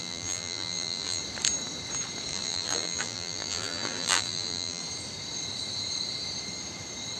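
Steady high-pitched chorus of night insects such as crickets, with a few faint clicks about one and a half, two and a half and three and a half seconds in.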